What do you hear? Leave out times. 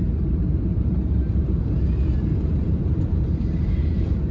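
Cabin noise of a Boeing 777-300 landing: a steady, loud rumble of engines and rushing air on final approach.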